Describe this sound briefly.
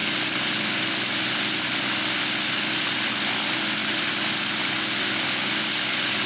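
Avro Lancaster's four Rolls-Royce Merlin V12 engines running together with propellers turning, a loud, steady drone that holds one note throughout.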